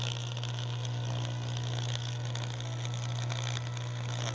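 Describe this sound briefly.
Electric arc from a welder-fed carbon electrode burning inside a steel crucible of aluminium: a steady mains-frequency buzz with a continuous sputtering crackle, slowly getting louder.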